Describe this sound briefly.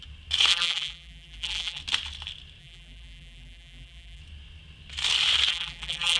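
Loose beads clattering and clicking in a plastic box as fingers sift through them to pick out the next bead. The clatter comes in a few short bursts.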